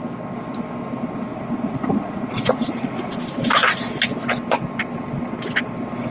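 Paper pages of a booklet being handled and turned: soft rustles and crackles, a scatter of them after about three seconds, loudest about three and a half seconds in.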